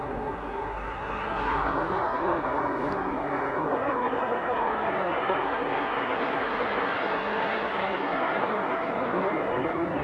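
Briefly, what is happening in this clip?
CF-18 Hornet fighter jets flying past, the steady noise of their twin turbofan engines.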